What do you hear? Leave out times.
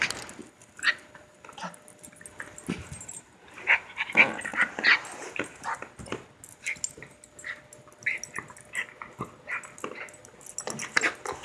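Four-week-old puppies playing with small adult dogs.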